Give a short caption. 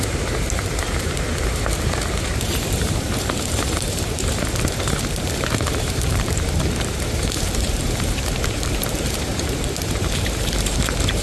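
Open wood fire crackling under chicken wings grilling on a rack of sticks, a steady sizzling hiss with scattered sharp pops.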